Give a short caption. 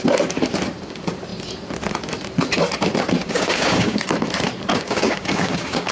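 Plastic packing wrap and tape being torn and crinkled by hand as a cardboard parcel is opened, with cardboard rustling and scraping; irregular crackling and tearing throughout.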